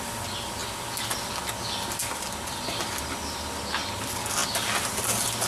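Birds calling over a steady outdoor background, with scattered light clicks that come more often in the last two seconds.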